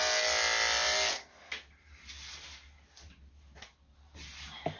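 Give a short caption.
Corded electric dog clippers with a #10 blade running as they shave a dog's coat: a steady, even motor hum.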